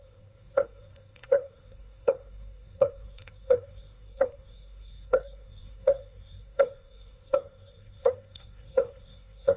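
Wooden fish (mõ) struck with a wooden mallet in a slow, steady beat, about fourteen knocks at roughly one every three-quarters of a second, each with a short ringing tone. It keeps time for Buddhist prayer.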